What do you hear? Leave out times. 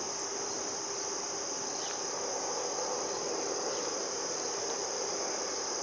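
Steady outdoor insect chorus: a continuous high, even trill that never breaks.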